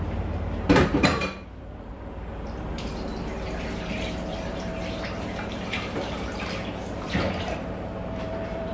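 Thick tomato-and-pepper stew bubbling and popping in a large pot on the stove, small irregular pops over a soft hiss. A couple of sharp knocks about half a second in.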